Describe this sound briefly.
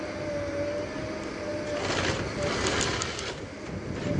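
Komatsu forest harvester working: the diesel engine and hydraulics run steadily with a held whine.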